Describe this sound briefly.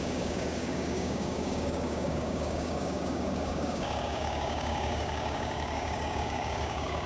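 Thresher running off an Eicher 485 diesel tractor's PTO shaft, with the tractor engine working under steady load and the thresher drum churning.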